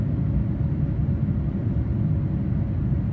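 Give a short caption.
Steady cabin roar of a Boeing 787-9 during climb-out, its GE GEnx-1B turbofan engines at climb power and air rushing past the fuselage, heard from a window seat beside the engine. A faint steady tone sits above the low roar.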